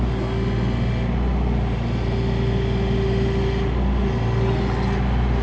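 XCMG mini excavator engine running steadily, with a higher whine that comes and goes.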